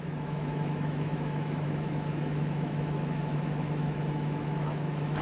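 Steady low machine hum with an even hiss, the running of a room appliance or ventilation unit, with a few faint ticks in the second half.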